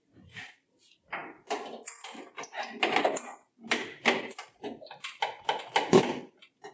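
Irregular clicks, knocks and rustles of a power cord being handled, its plug pushed into the power socket at the back of a printer.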